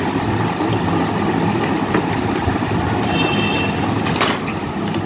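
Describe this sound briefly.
Orange colour pencil shading on tracing paper, a steady rapid scratching of the lead over the sheet.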